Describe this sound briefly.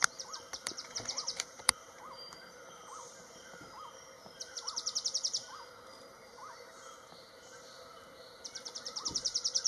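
Beautiful nuthatch calling: its strange, insect-like trill of fast, even pulses, given in several bouts.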